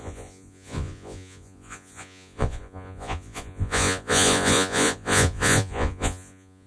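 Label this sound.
cordless drill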